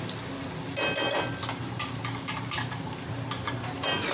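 Onions frying in a pot with whole spices, a steady sizzle, while a utensil knocks and scrapes against the pan in quick clusters of clicks about a second in, around two seconds, and again near the end as they are stirred.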